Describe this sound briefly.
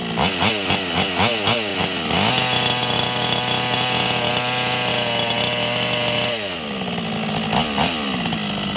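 Losi 5T's two-stroke gas engine idling, with runs of quick throttle blips that rise and fall in pitch.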